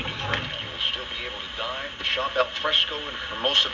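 AM broadcast news speech from a small transistor radio's speaker. The sound is thin and narrow, with steady hiss behind the voice, as the station is being tuned in with a tunable medium-wave loop antenna.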